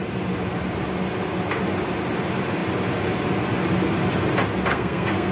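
Tiwul fried rice frying in oil in a pan on a gas stove, a steady sizzling hiss, with a few light clicks in the second half.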